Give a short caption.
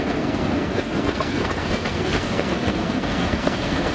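Freight cars rolling past at close range, steel wheels clicking over the rail joints in a steady clickety-clack over a continuous rumble.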